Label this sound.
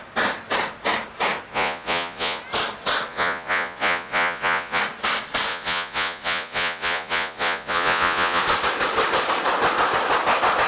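steam locomotive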